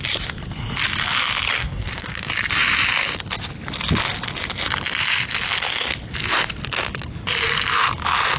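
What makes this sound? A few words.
coconut husk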